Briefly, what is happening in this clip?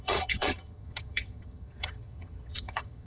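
A person chewing a mouthful of butter-toasted pav with bhaji: a quick, irregular run of wet mouth clicks and smacks.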